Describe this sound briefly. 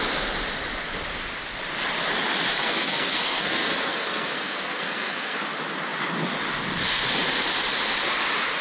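Small waves breaking and washing up a pebble-and-shell beach.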